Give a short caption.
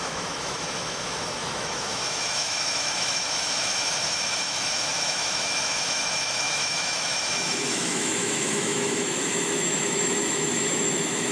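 F/A-18 Hornet jet engines running on a flightline: rushing exhaust noise with a high, steady turbine whine. The sound changes abruptly in level and pitch several times.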